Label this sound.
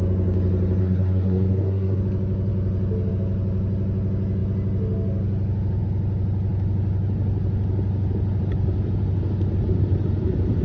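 car engine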